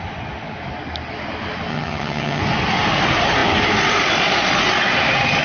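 Single-deck bus driving past: its engine and tyre noise grows as it approaches, is loudest about four seconds in as it passes close by, then fades as it pulls away.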